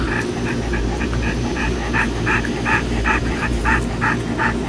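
A dog panting in quick, even breaths, about three a second.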